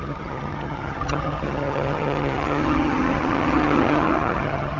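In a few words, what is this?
car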